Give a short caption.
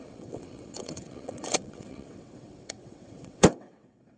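Wind on the microphone and rustling movement through grass.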